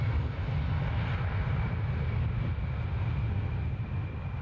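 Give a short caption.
Boeing 757-200 jet engines, Rolls-Royce RB211 turbofans: a loud, deep rumble with whining tones that dip and rise in pitch as the airliner passes and runs up to takeoff power.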